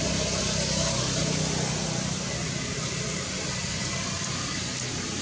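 A steady low motor hum, swelling slightly about half a second in.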